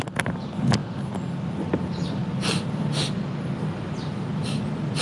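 Several short breathy sniffs over a steady low hum.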